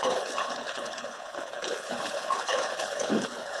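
Breaded chicken nuggets sizzling in hot oil in an aluminium frying pan: a steady hiss broken by a few light clicks.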